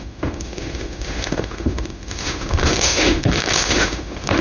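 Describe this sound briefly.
Hands kneading and squeezing a large lump of glossy slime mixed with small beads: dense, irregular crackling and popping, with a tearing sound as the slime is pulled apart.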